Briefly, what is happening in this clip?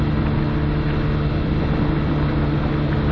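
A 2007 Honda Ruckus 49cc scooter's single-cylinder four-stroke engine running steadily while the scooter is ridden, its pitch holding level throughout.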